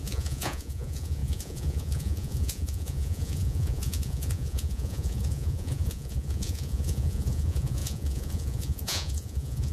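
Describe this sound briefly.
Wood fire burning.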